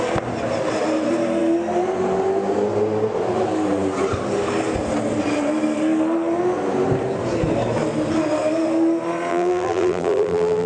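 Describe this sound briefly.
V8 Supercars race cars' V8 engines running hard through a corner, one car after another, so the sound never lets up. The engine pitch keeps falling steeply and climbing again as they lift and shift, with several engines overlapping at times.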